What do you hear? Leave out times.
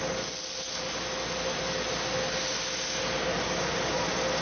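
A 6 kW laser cutting machine cutting 3/4-inch mild steel plate.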